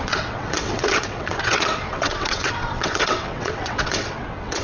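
Masking tape being pulled off the roll and torn while strips are stuck down, giving an irregular run of sharp clicks and crackles, about three or four a second, with a denser crackle a little under two seconds in.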